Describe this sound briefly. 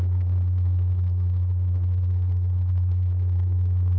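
Cabin drone of a Bombardier Dash 8 Q400 turboprop in flight, heard from a window seat beside its six-blade propeller: a steady, very loud low hum with a fainter higher overtone that slowly swells and fades.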